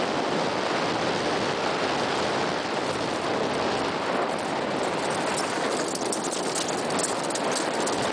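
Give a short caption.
Mountain bike descending fast on a gravel and stone track: tyres rumbling over the loose surface and wind rushing over the microphone, with small knocks and rattles from stones.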